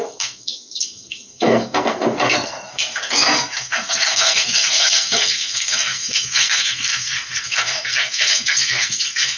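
Mustard seeds spluttering and crackling in hot oil in a kadai, a dense sizzle full of small pops that starts about three seconds in after a sharp knock. Before that, a few light clinks of utensils.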